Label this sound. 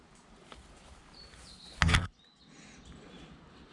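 pruning shears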